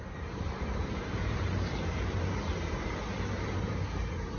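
TransPennine Express Class 802 multiple-unit train passing close at speed. A steady rush of wheel and air noise over a low rumble builds to a peak mid-way, then eases as the train goes by.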